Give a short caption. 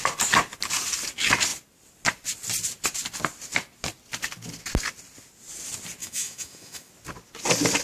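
Paper leaflets rustling and crinkling as they are unfolded and leafed through by hand, in irregular bursts with short pauses and a few sharp clicks.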